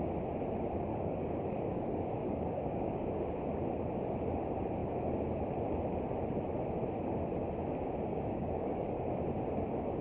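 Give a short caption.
Fast, high-running river rushing steadily over a small weir and around rocks, a deep, even rush of water. The current is swift enough that it looks about to flood.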